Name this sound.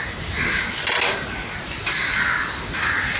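bird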